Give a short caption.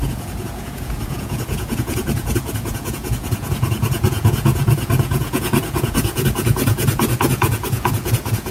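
Colored pencil scratching faintly on paper in rapid, repeated short strokes as an area is shaded in.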